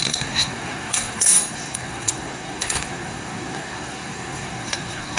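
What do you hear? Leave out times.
Metal parts of a motorcycle starter motor clinking and knocking as it is taken apart by hand.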